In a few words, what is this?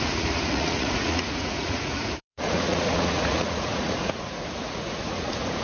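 stream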